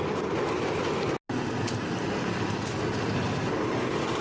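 Steady street traffic noise, a continuous hum of passing vehicles, broken once by a brief dropout about one and a half seconds in.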